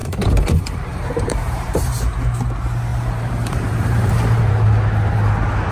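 A motor vehicle's engine running nearby: a steady low hum that grows a little louder around the middle. A couple of sharp knocks come just after the start.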